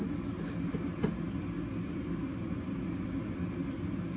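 Steady low mechanical hum of a food truck's running machinery, with two light clicks about a second apart near the start.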